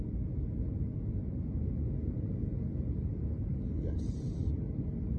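Steady low rumble of a jet airliner's engines and airflow heard inside the cabin on final approach, with a short hiss about three and a half seconds in.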